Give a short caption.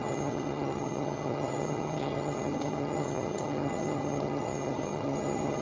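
Steady electrical hum inside a stationary electric train car, with faint steady high tones from its onboard equipment and a few faint clicks.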